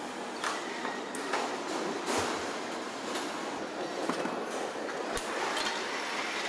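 Steady mechanical din of a car assembly line, with scattered metallic clanks and clicks about every second.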